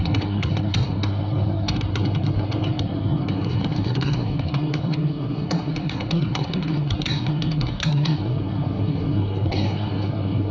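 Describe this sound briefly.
Computer keyboard being typed on.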